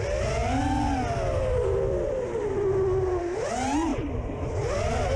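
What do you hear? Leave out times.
Brushless motors and propellers of a 6-inch FPV racing quadcopter, heard from its onboard camera: a whine that rises and falls sharply with each throttle punch, over wind rumble.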